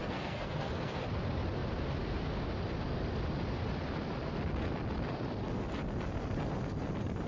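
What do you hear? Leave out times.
Steady rush of wind buffeting the microphone while riding along a road, over the low rumble of the moving vehicle.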